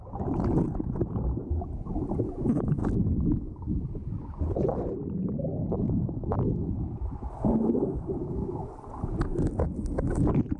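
Sea water sloshing, bubbling and churning around the bare built-in microphone of a GoPro HERO5 Black held underwater: a muffled, rumbly underwater wash broken by sharp knocks and splashes.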